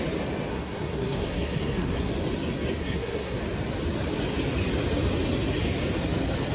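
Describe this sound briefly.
CSX manifest freight train's cars rolling past on the rails: a steady rumble of steel wheels on track.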